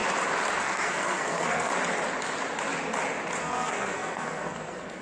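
Spectators applauding, with a few voices among them; the applause fades away over a few seconds.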